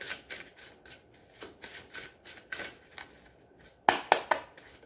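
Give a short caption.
A deck of large reading cards being shuffled by hand, cards flicking and slapping against each other in a quick, uneven patter.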